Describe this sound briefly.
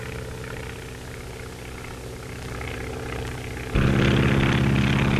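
Biplane's propeller engine droning steadily.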